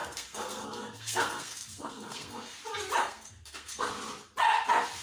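Japanese Spitz barking repeatedly, about eight short barks, with the loudest about four and a half seconds in.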